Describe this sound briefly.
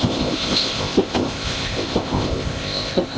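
Toyama Chihō Railway electric train running at speed, heard from inside the passenger car: continuous running rumble with wheels clicking over rail joints.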